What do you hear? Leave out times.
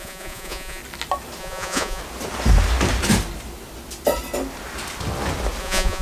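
A metal spoon clinking and scraping inside a small cup as a drink is mixed.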